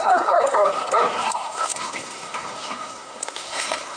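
A puppy giving a quick run of short, high-pitched barks in the first two seconds, the last one drawn out, then fading.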